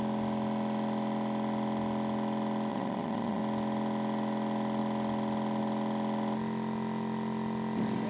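Twenty Skar Audio MA-8 8-inch subwoofers playing a 40 Hz test tone in free air, heard as a loud, steady buzzing drone made up of the tone's overtones. The tone shifts slightly about six seconds in, and a knock comes just before it stops near the end.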